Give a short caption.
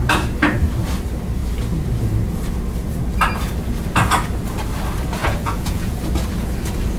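Irregular clinks and knocks of metal parts and tools being handled during assembly of an aluminium extrusion frame, over a steady low room hum.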